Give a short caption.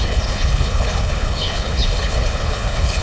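Outdoor ambience.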